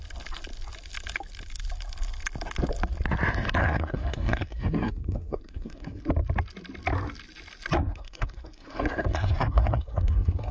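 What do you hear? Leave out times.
Water sloshing and gurgling around an underwater camera held by a snorkelling spearfisher, heard muffled with a deep, uneven rumble and a few sharp knocks.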